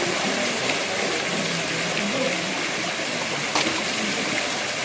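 Small garden waterfall spilling into a pond: a steady rush of falling water, with faint distant voices under it and one short click about four seconds in.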